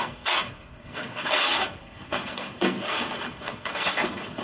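Plastic airsoft M4 BB gun being handled while a part is fitted onto it: a sharp click about half a second in, a brief rustle, then a run of small plastic clicks and rattles.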